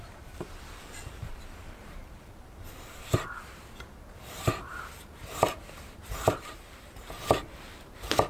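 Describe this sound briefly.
Large kitchen knife chopping grilled lamb testicles on a thick wooden cutting board.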